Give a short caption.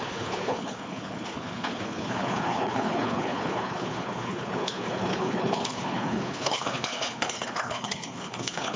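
Porcelain bowls and metal utensils clinking and clattering as bowls are set out and filled on a stainless-steel counter, over steady kitchen background noise.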